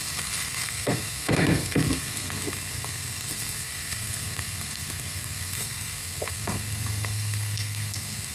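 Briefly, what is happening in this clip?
Food sizzling in a frying pan, with a few sharp knocks of a utensil against the pan.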